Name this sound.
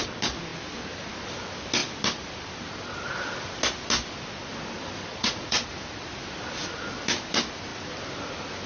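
finger tapping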